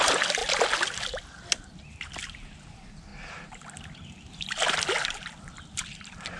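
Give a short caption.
A hooked bass splashing and thrashing at the water's surface as it is drawn in to the bank, in three separate bouts, the last the loudest, with quieter pauses between.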